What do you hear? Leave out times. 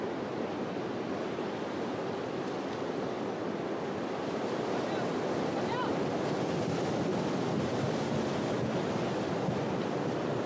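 Ocean surf breaking and rushing over a driftwood-strewn beach.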